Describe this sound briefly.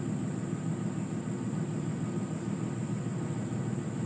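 Steady low drone of a running vehicle, unchanging for the whole stretch, with a constant faint high-pitched whine above it.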